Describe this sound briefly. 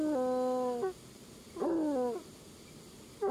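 Bluetick coonhound baying.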